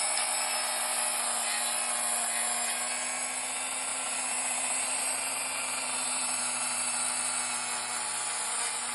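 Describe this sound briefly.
Bosch track saw cutting a 45-degree bevel through thick, hard Douglas fir.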